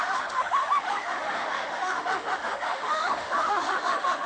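Laugh track: many people snickering and chuckling together, an even, dense crowd laughter.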